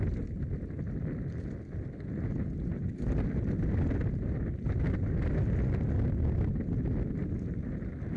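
Mountain bike running fast down a rocky trail: a loud, continuous rumble and rattle of tyres and bike juddering over loose stones, with many small knocks, and wind buffeting the microphone.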